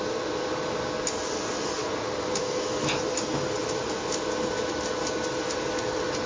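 Electric arc welding of a steel crossbar onto a dump truck body: a steady crackling, frying hiss of the arc with a steady machine hum underneath, starting just after the start.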